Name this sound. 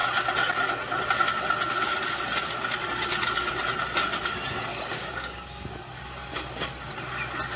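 bulldozer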